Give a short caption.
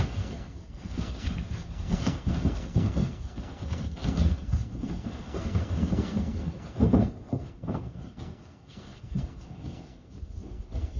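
Irregular knocks, thumps and rustling of a large boxed mattress being handled and moved.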